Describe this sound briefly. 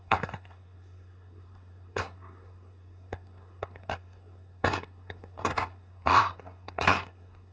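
Hands working at a plastic and taped fingerboard package: irregular crinkles and clicks.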